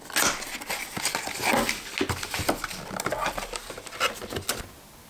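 A cardboard filament box being handled and opened and a spool of PLA filament pulled out: irregular knocks and cardboard scrapes, two of them sharp, with some crinkling, stopping about four and a half seconds in.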